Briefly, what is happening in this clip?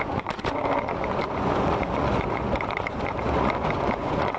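Riding a bicycle along a paved path: steady wind rush on the microphone with frequent rattles and knocks from the bike over the pavement.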